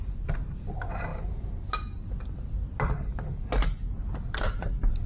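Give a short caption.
Wind-wire retaining ring being wound into its groove on a hydraulic cylinder as the barrel is turned with a long steel bar: irregular metallic clicks and clanks of steel on steel.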